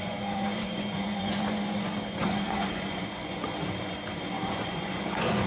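Front-loading washing machine running mid-wash: a steady low motor hum with faint ticks as the drum turns. A single sharp knock comes near the end.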